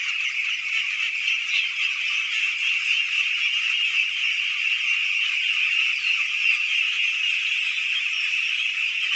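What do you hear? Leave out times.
A large flock of young domestic ducks calling all at once: a dense, steady, high-pitched chorus of overlapping calls with no break.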